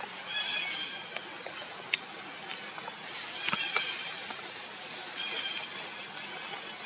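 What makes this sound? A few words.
animal calls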